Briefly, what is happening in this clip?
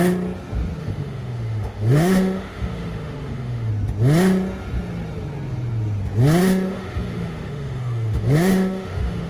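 Porsche Panamera S engine revved while parked, through a valve-controlled exhaust with quad tips.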